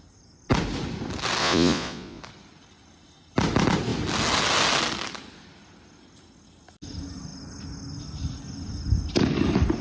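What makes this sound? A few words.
fireworks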